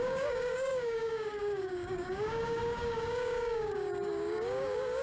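Racing quadcopter's Emax 2204 2300kv brushless motors spinning 5045 three-blade props, heard through the onboard camera: a steady high whine whose pitch rises and dips with the throttle.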